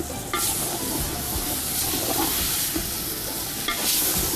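Wooden spoon stirring a tomato, garlic and spice base frying in an aluminium pot, the food sizzling steadily. There are two sharp knocks, about half a second in and near the end.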